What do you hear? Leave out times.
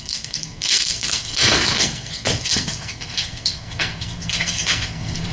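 Clear plastic bag crinkling as it is handled around a small zippered carrying case.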